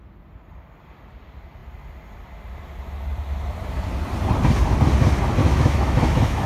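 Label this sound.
train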